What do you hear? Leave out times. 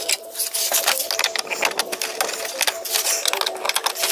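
Irregular plastic clicks and rattles from hands working out push-pin retainer clips on the underside of a Subaru Crosstrek's front bumper fascia.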